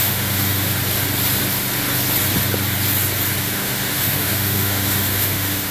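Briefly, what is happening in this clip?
Steady drone of a small boat's engine running underway, with water rushing along the hull and wind on the microphone.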